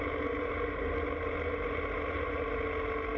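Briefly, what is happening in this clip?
John Deere 2305 compact tractor's three-cylinder diesel engine running steadily as the tractor drives, heard close up.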